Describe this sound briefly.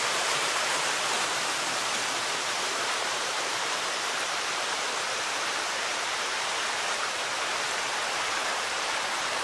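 Rocky creek rushing over small rapids and cascades: a steady, loud rush of water.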